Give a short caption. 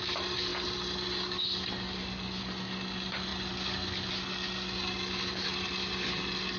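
Pond water pump humming steadily under a crackly trickle of water.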